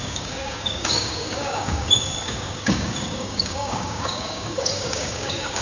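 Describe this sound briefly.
Badminton rally.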